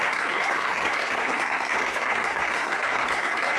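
Audience applauding: a dense, steady crowd of overlapping hand claps.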